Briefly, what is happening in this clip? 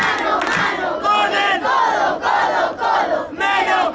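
A crowd of young voices shouting and yelling all at once, many high calls overlapping.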